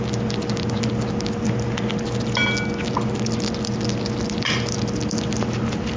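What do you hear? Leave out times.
Pet African pygmy hedgehog chewing shredded chicken, a steady run of tiny wet clicks and smacks from its mouth, over a faint steady electrical hum. Two sharp clicks stand out.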